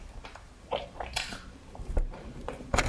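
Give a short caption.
Close-miked chewing and mouth sounds of a person eating a soft floss-topped bun: irregular wet smacks and crackles.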